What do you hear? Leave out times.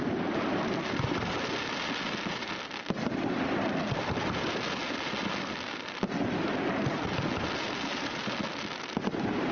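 Aerial fireworks shells bursting in a dense, continuous barrage of bangs.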